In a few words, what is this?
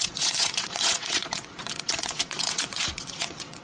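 card wrapper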